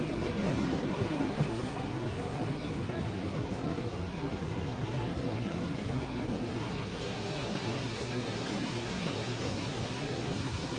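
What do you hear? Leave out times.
Automatic tunnel car wash heard from inside the car.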